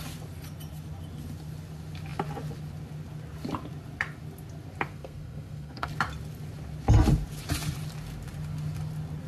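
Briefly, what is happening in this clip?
Kitchen handling of a metal measuring spoon and a plastic squeeze bottle over a ceramic mixing bowl while oil is measured onto bread dough: scattered small clicks and clinks.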